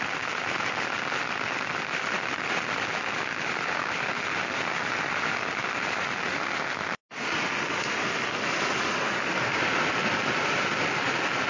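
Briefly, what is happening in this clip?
Steady rushing of water from heavy rain and a flooded, muddy stream running fast.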